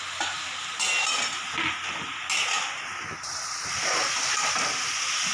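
Spatula scraping and knocking against a metal kadai as fried potatoes are stirred into sizzling masala, several sharp knocks in the first couple of seconds, over a steady frying hiss.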